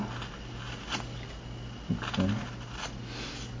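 A few faint scrapes and clicks of a small carving knife cutting and paring wood on a hand-held carving block, with a low steady hum underneath.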